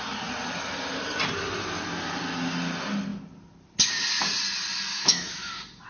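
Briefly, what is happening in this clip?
Automatic wood lathe cycling between stool legs.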